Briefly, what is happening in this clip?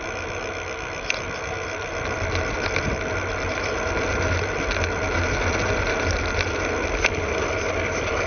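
Koga Kimera road bicycle rolling along a paved road, heard from a GoPro under the saddle: steady tyre and road noise with a low rumble, and a few sharp clicks from bumps.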